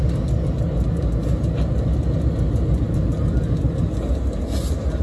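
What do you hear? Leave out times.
Diesel locomotive running with a heavy, steady low rumble.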